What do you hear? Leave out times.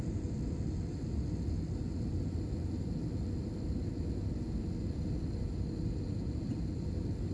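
Jet airliner on final approach, heard from inside the cabin beside the engine: a steady deep rumble of engine and airflow with a faint steady whine above it.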